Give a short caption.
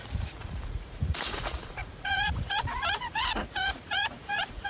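Wire cage traps clinking and rattling as they are handled.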